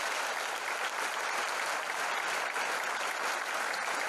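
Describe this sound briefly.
A large audience applauding.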